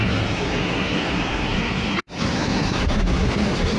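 Steady background hiss of room noise, without speech, broken by a sudden brief dropout a little over two seconds in, where the audio cuts between shots.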